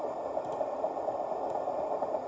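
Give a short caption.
Recorded bogie/truck running sound played through the ESU LokSound 5 Fx decoder's speaker in a Metra Nippon-Sharyo gallery cab car model: a steady rattling rumble of a rolling rail car.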